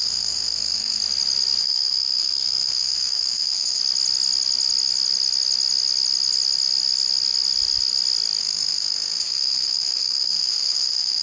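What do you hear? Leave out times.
Steady, high-pitched chorus of crickets chirping.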